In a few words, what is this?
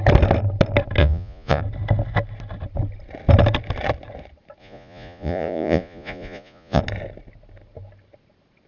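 water splashing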